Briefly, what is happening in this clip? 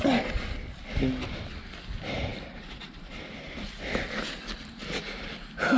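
Scattered knocks, clicks and scrapes of plywood ramp parts being handled and fitted together, with brief murmured voices between them.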